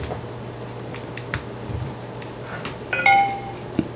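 A Windows PC's short two-note device-connect chime, about three seconds in, as the USB cable is plugged into the Samsung Galaxy S in download mode and the computer recognises the phone. A few faint clicks come before it.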